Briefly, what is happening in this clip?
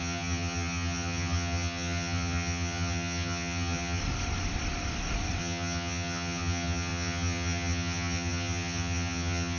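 Low steady rumble of an approaching train, with a slow regular throb, growing gradually louder.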